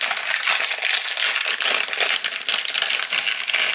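Thin clear plastic packet crinkling continuously as hands handle it, a dense crackle of small clicks.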